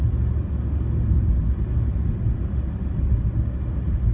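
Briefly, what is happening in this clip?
Car driving along at road speed, heard from inside the cabin: a steady low rumble of engine and tyres on the road.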